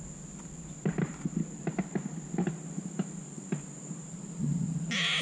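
A steady high-pitched insect drone, with scattered light clicks through the middle and a short, louder burst of rustling noise near the end.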